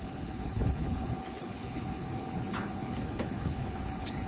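Steady jet aircraft noise on an airport apron: a low rumble with a constant high whine, and a single sharp knock about three and a half seconds in.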